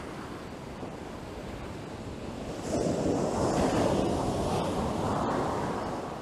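Surf washing on a beach: a steady rush of waves, with a louder wave breaking about two and a half seconds in and washing up before easing away.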